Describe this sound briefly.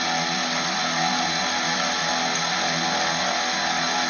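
Small benchtop milling machine running steadily with a whir and several steady tones while an end mill cuts aluminium plate.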